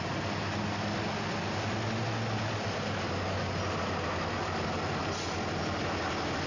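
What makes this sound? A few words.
truck engine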